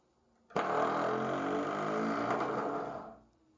Sound effects > Objects / House appliances
Door Stopper Fling
Me flinging a door stopper to make it go boioioioing.
stretch, pull